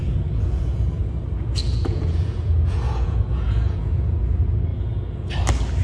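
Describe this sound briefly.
Burpee landings on a gym floor.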